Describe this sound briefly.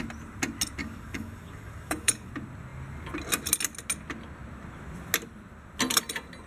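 Socket ratchet wrench clicking in short irregular bursts, with metal tools clinking, as a tight bolt on a tractor mower's belt tightener is worked loose.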